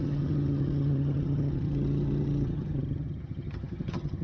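Hawk 250 dual-sport motorcycle's single-cylinder four-stroke engine running steadily under throttle, then the throttle closes about three seconds in and it drops to a lower, even putter as the bike slows, with a couple of sharp clicks near the end. The valve lash has just been adjusted.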